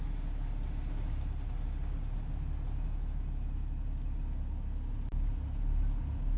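Semi-truck's diesel engine running with a steady low drone, heard from inside the cab. Near the end come a few heavy low thumps and rumbles.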